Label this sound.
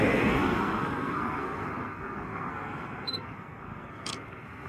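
car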